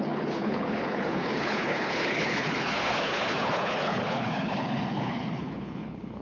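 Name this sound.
engine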